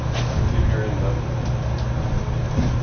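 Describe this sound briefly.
A bathtub being lowered and shifted into its alcove onto a mortar bed, knocking and thumping against the framing and floor several times over a steady low hum.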